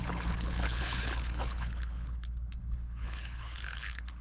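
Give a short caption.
Spinning reel being cranked against a hooked trout on ultralight tackle.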